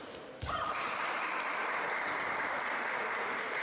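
Table tennis ball clicking in a rally, then about half a second in a thud and a short shout as the point ends, followed by steady applause and cheering from spectators in the hall.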